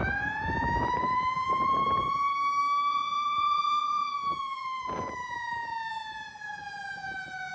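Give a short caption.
Federal Q2B mechanical siren on a fire engine winding up and coasting down in long, slow wails.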